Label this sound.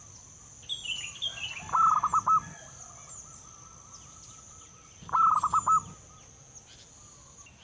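dove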